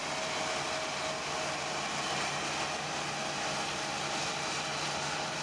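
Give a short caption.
New Holland 8060 combine harvester running as it harvests standing grain.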